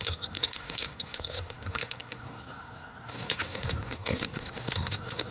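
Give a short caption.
Plastic parts of a Hot Wheels Power Lift Garage playset (crane, lift, ramps) and a die-cast toy car clicking, clattering and rattling as they are handled, in several bursts of small clicks with quieter gaps between.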